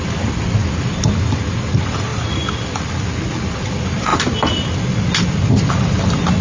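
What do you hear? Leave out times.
Scattered light clicks and taps as a soldering iron works over an inverter's circuit board and the board is handled, over a steady low background hum.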